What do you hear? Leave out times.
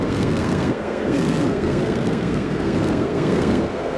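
Wind rushing over an RC flying wing's onboard camera microphone in fast flight.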